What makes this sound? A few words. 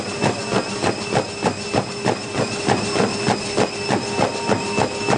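treadmill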